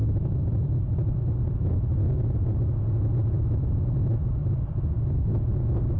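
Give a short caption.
A loud, steady low rumble that barely changes, with no clear bird calls standing out.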